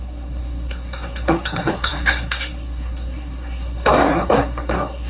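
A metal knife scraping and clinking against a glass baking dish as fudge pieces are pried out. It comes in two bunches of short knocks and scrapes, about one and a half seconds in and a louder one about four seconds in. A steady low hum runs underneath.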